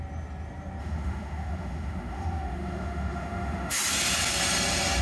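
Vossloh G 1700BB diesel locomotive rumbling low as it pulls in, with a sudden loud burst of hissing compressed air from a train's air system about three and a half seconds in, cutting off after just over a second.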